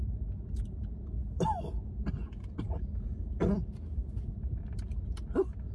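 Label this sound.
throat clearing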